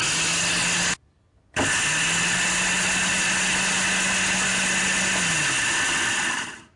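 Electric kitchen grinder grinding a dry mix of dried lentils into a coarse powder. It runs loud and steady, cuts out about a second in, starts again half a second later and spins up, then runs for about five seconds before winding down.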